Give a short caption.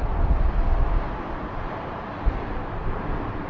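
Wind buffeting a bike-mounted action camera's microphone while riding, over steady traffic noise.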